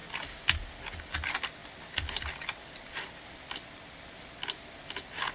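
Computer keyboard and mouse clicking: irregular key presses and button clicks, a dozen or so scattered through, some with a soft thud, while keyboard shortcuts and mouse clicks cut edge loops in a 3D model.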